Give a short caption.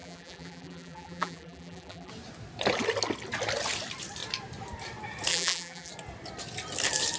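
Water splashing and sloshing in a basin in several separate bursts, as a cleaning rag is dipped and worked in it, with a few sharp knocks in between.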